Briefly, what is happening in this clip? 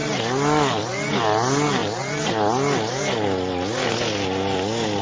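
Two-stroke ECHO string trimmer running at high speed while cutting thick grass, its engine pitch rising and falling continually.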